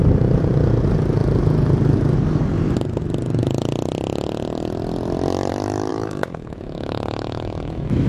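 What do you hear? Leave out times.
Motorcycles and a car riding together in city traffic: steady engine and road noise, the engines' pitch rising and falling.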